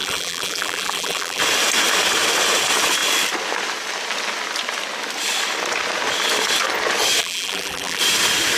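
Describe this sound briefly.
Mountain bike rolling fast down dirt singletrack, heard from a handlebar-mounted camera.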